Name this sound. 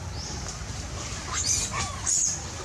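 monkey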